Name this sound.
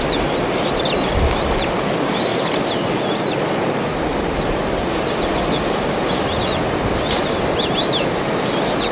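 bird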